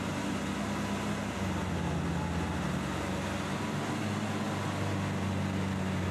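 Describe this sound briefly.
Land Rover 4x4 engines straining under full load in first gear low range, pulling against a tractor's drawbar while the tyres spin in loose sand. The engine note holds steady.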